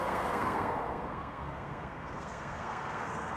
Radargatan, Uppsala, Švédsko - pedestrian bridge over highway, Uppsala
gray sounds of cars passing below. very mediocre.
recorded with H2n, 2CH, handheld